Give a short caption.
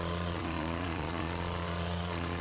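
Stihl petrol hedge trimmer running steadily at high speed while cutting a beech hedge.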